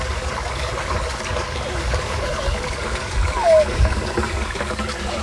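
Water trickling steadily from a water bladder's hose into a plastic tub, under a low rumble. About halfway through there is a brief falling call.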